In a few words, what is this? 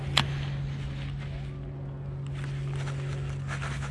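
motor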